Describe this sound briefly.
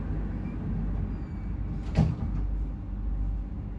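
Inside the cabin of an SMRT C151B train.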